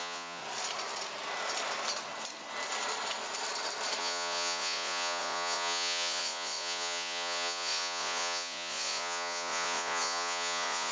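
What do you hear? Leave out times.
Corded electric Toro Ultra blower/vac (model 51436) running in vacuum mode with a steady motor hum. Leaves and debris clatter and rattle as they are sucked through its metal impeller.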